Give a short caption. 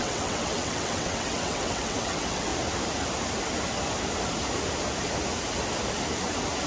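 Small waterfall cascading down stepped rock ledges in a mountain stream: a steady rushing of water.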